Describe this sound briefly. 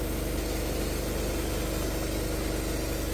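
Portable band sawmill running, its gasoline engine under steady load as the band blade saws through a tulip poplar log.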